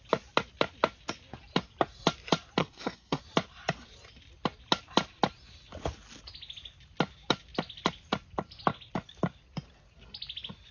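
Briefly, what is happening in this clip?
Cleaver chopping raw pork on a wooden chopping block.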